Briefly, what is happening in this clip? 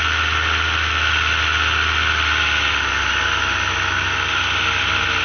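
Powered paraglider (paramotor) engine and propeller droning steadily in flight, with wind rushing over the microphone.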